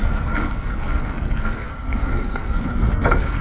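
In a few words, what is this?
wind and water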